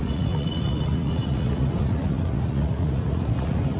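Steady, loud rumbling background noise, like engine or traffic noise, with a brief high whine that starts just after the beginning and lasts about a second.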